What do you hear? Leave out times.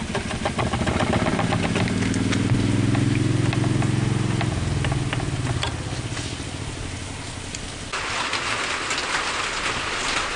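Hand chisel paring end grain of a wooden joint: a series of sharp clicks and scrapes as shavings are sliced off.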